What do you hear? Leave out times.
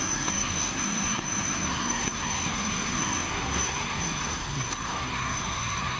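Hooklift truck's diesel engine running steadily at raised revs while the hook arm lowers a waste container.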